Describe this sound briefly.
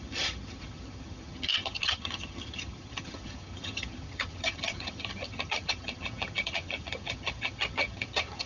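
Small clicks and taps from handling metal screws, parts and a hex driver while a motor is screwed onto an RC crawler's transmission.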